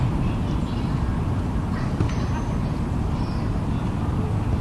Montreal: Westmount Park (Westmount) - Westmount Park (Westmount)
equipment used: Marantz
Sitting on an bench in Westmount park facing Sherbrooke street
QC, Canada